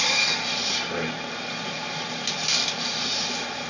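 Sewer inspection camera's push cable being drawn back through a six-inch drain line: steady rubbing and scraping, with a sharp click a little before three seconds in.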